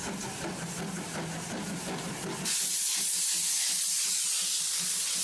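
Steam locomotive dressed as Thomas the Tank Engine running, with a steady low hum and hissing steam. About halfway through, a louder, brighter rush of steam sets in, and the sound cuts off suddenly.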